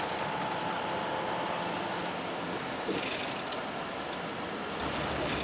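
Steady road and engine noise inside a moving vehicle, with a single sharp knock about two and a half seconds in and the low rumble swelling louder near the end.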